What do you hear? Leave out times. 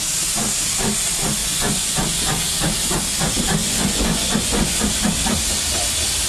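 Steam tank locomotive (J72 class 0-6-0T, no. 69023) pulling away under steam.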